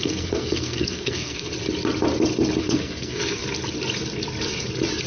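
Onion-tomato masala sizzling in oil in an aluminium pressure cooker as a wooden spoon stirs it, with irregular scrapes and taps of the spoon against the pot. The masala is nearly fried through, its oil separating.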